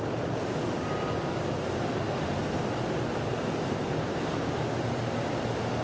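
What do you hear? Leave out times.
A 100 Series Shinkansen train starting off and rolling past, a steady rushing rumble from its running gear and motors that holds an even level throughout.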